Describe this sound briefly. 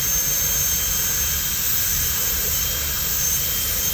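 High-speed dental handpiece with a diamond bur whining as it cuts a crown preparation into a plastic typodont tooth, with a steady hiss from its water spray.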